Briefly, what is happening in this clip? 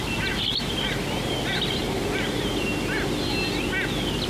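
Many birds chirping and whistling together in short, overlapping calls.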